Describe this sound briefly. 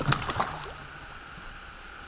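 Water splashing as a hooked pike thrashes at the surface and is scooped into a landing net.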